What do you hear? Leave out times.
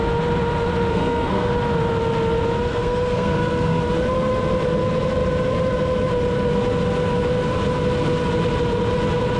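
AOS Falcon 7 FPV quadcopter's T-Motor F90 1300KV motors and propellers cruising at steady throttle. It is a steady whine with overtones over a rushing noise, its pitch creeping slightly upward.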